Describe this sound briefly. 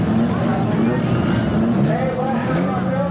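Several demolition-derby mini cars' engines running at once, revved repeatedly so the pitch keeps rising and falling, over the murmur of a crowd.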